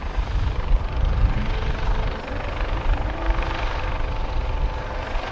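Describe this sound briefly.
US Coast Guard MH-65 Dolphin, a twin-turbine helicopter with a fan-in-fin tail rotor, hovering. Its rotor and engine noise runs steadily, with a thin steady whine above the low rumble.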